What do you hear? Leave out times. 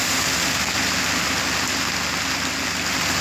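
Rain falling steadily, a dense even hiss.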